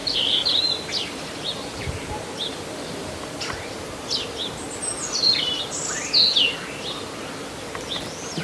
Blackbird possibly
I didn't see which bird this was as I was recording a video and kept the clip for this audio. I have cut the volume of a passing car. The bird singing maybe a blackbird, possibly blue tit, robin comes to mind or a starling which do imitate other birds.
off-video, March, morning, rural-garden, field-recording, South-Yorkshire